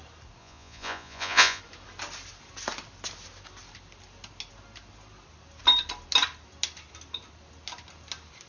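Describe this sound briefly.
Metal hand tools and engine parts clinking and tapping at irregular intervals, some taps with a short metallic ring, while the camshaft is being worked out of a Ford 5.0L small-block.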